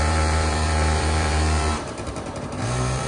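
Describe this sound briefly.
Honda Gyro's 49cc two-stroke engine running: a few revving blips, two stretches held at high revs with a short dip between.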